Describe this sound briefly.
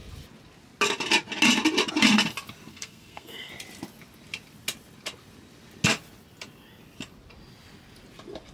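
Metal cooking pots, lids and utensils clattering and clinking in several short spells, with single knocks between.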